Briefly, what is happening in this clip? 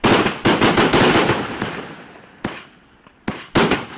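Klasek Pyrotechnology 2020 128-shot, 30 mm calibre firework cake firing.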